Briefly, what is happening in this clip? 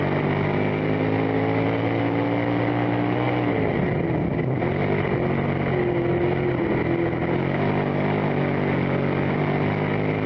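Dirt-track race car engine heard from inside the cockpit, running hard at a steady, loud level.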